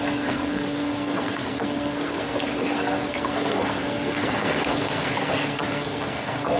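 Electric trolling motor humming steadily and faintly, with small splashes of water against the boat's hull.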